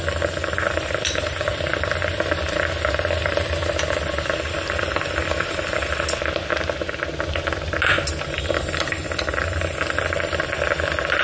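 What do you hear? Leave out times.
Water boiling in a steamer pot: a steady low hum with dense fine bubbling and crackle.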